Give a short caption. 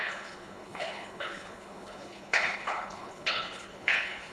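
Wooden spoon knocking and scraping against a glass mixing bowl while stirring pieces of meat: an irregular run of sharp clinks, each with a short ring.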